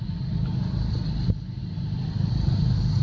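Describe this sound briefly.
Steady outdoor background rumble with a continuous high hiss over it and a few small clicks scattered through.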